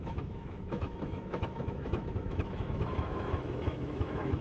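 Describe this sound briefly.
Aveling & Porter steam road roller on the move: its steam engine running with a rapid, even beat and the clatter of its gearing.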